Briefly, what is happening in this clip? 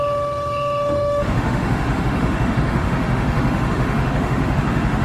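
Heavy dump truck engine running.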